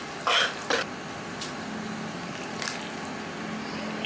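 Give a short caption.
Someone eating instant noodles.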